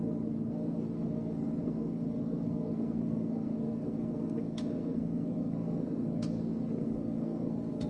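Simulated propeller-aircraft engine sound from a flight-training simulator: a steady, even drone at reduced approach power. Two faint clicks come about four and a half and six seconds in.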